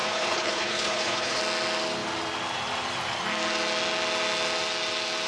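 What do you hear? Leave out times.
Stadium home-run horn sounding two long blasts of a multi-note chord.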